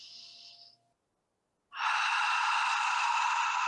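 A person breathing audibly during a yoga hold: a soft breath for about the first second, then from about two seconds in a longer, louder breath out through the open mouth that stops abruptly.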